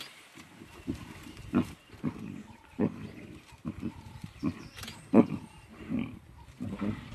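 Lionesses growling and snarling in short, repeated bursts while feeding at a kill.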